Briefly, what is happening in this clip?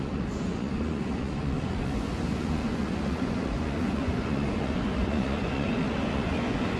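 Korail Line 4 new-type electric subway train running into the station and braking to a stop behind the platform screen doors.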